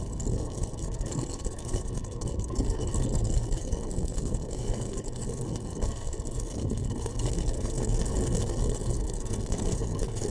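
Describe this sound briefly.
A motor vehicle's engine running steadily at low speed over a rough, rocky dirt track, with a continuous low rumble and a few sharp jolts.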